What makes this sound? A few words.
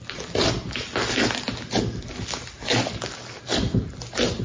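slime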